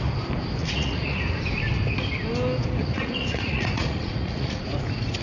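Tennis balls knocking sharply a few times, struck by rackets or bouncing on the court, about three to four seconds in, the loudest about four seconds in, over a steady low background rumble.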